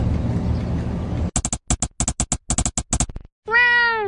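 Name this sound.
cat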